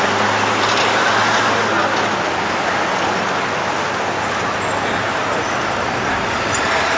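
City street traffic noise with a vehicle engine running, its low hum steady for the first few seconds and then fading into the general road noise.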